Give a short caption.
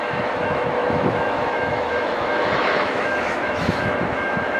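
Alco RS11 diesel locomotive with its V12 Alco 251 engine, working as it approaches at low speed, running steadily with a thin, steady high whine over its engine noise.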